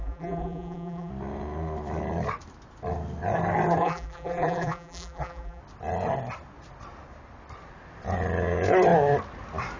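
Two dogs growling at each other in rough play, in several growling spells with short quiet gaps between them.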